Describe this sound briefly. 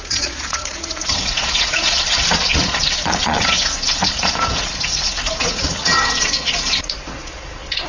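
Crinkle-cut french fries sizzling in hot oil in a steel wok.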